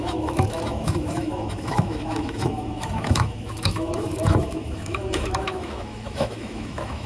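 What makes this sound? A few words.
handling noise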